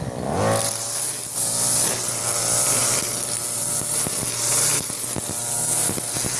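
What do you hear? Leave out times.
Two-stroke engine of a Europa Hilt EH4300 (TB43) brush cutter with a nylon-line trimmer head, running at high speed while cutting grass.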